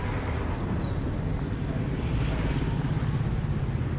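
Street traffic, with a motorcycle engine passing close by over a steady low rumble of vehicles, growing a little louder in the second half.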